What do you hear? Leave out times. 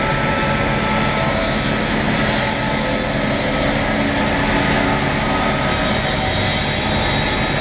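Woodworking machine running steadily while it machines timber: a continuous machine drone with hiss and a faint constant whine.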